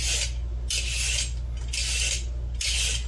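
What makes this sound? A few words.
vegetable peeler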